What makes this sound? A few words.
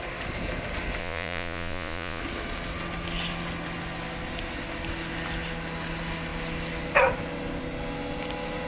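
dog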